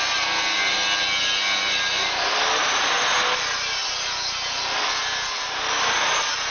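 DeWalt angle grinder with its disc grinding into steel square tubing: a steady harsh grinding hiss over a high motor whine. The disc bites harder for about a second about two seconds in, and eases off briefly about five seconds in.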